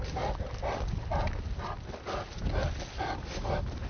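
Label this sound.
dog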